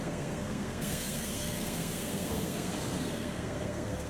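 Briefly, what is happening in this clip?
Volzhanin-5270 city bus heard from inside while driving: steady engine and road noise with a faint steady whine.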